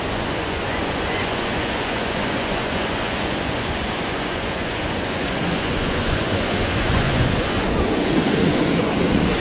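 Ocean surf washing steadily, mixed with wind noise on the microphone. Faint voices come in near the end.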